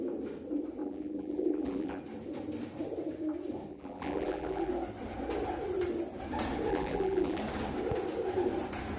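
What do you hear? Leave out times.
Several domestic pigeons cooing in a small enclosed loft, their calls overlapping almost without break, with scattered clicks.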